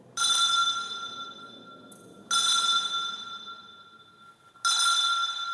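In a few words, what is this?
bell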